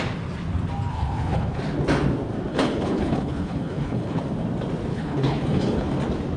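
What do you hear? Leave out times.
Hard-shell rolling suitcases pulled across a hard floor: a steady rumble of small wheels, with a few sharp clacks as they cross joins in the floor.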